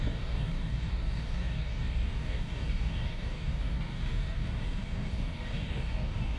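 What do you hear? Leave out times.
Shay geared steam locomotive SL-31 running slowly as it approaches, a steady low rumble.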